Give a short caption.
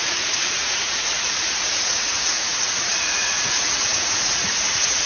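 Steady hiss of outdoor ambience.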